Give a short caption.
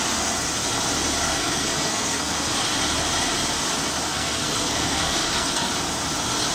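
Horizontal CNC boring machine running.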